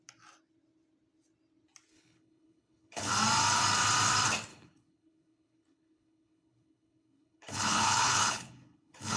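Electric sewing machine stitching a trouser waistband in three short runs: one about three and a half seconds in, then two close together near the end, each whining up to speed. A few faint clicks from handling the fabric come before the first run.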